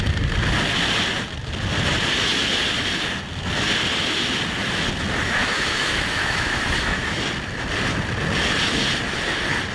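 Wind rushing over the microphone and water rushing past the hull of a small powerboat running fast, a steady loud hiss over a low rumble that dips briefly a few times.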